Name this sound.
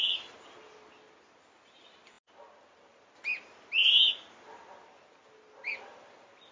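potoo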